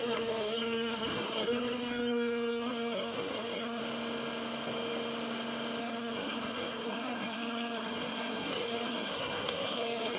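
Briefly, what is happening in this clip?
International garbage truck with a Heil rear-loader body, its engine held at a raised, steady speed with a steady hum, typical of running the rear packer's hydraulics.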